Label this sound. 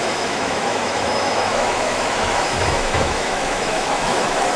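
vacuum cleaner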